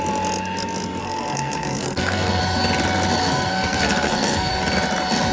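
Electric hand mixer running with its beaters in cake batter, a steady motor whine that drops slightly in pitch a little over one and a half seconds in.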